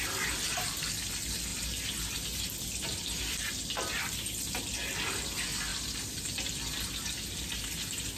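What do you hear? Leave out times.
Unsalted butter sizzling steadily as it foams and browns in a nonstick skillet while it is stirred, with a few sharp clicks.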